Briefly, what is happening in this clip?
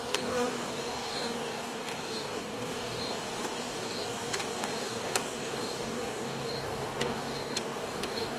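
Honey bees buzzing in a steady hum around their exposed colony in a roof eave, with a few short sharp ticks here and there.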